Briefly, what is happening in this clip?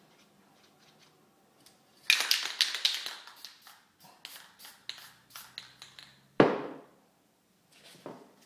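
Paper or card being pressed onto and pulled off a wet spray-painted canvas: bursts of crinkling and rustling, with three sharp slaps that are the loudest sounds.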